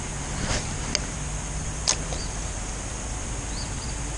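Spinning rod and reel being cast: a faint swish, then two sharp clicks about a second apart from the reel being worked as the line goes out, over a steady low outdoor background.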